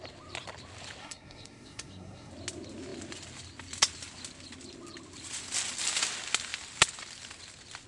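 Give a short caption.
Honey bees buzzing in a steady, massed hum around a wild comb being handled.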